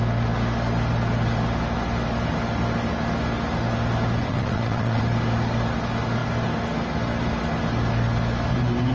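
A steady low mechanical hum with a faint hiss.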